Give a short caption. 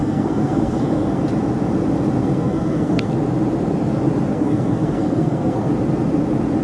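Steady passenger-jet cabin noise as the airliner descends toward landing: engines and airflow heard through the fuselage as an even, low drone that does not change.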